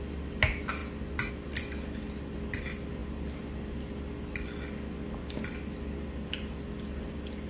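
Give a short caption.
Metal fork clinking and scraping against a dinner plate while eating.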